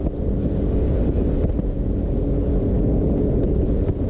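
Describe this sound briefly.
Can-Am Maverick X3 Turbo RR side-by-side driving along a gravel road. Its turbocharged three-cylinder engine runs steadily under heavy wind buffeting on the onboard microphone.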